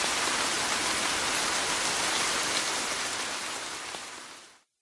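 Rain falling steadily, a dense even patter that fades out near the end.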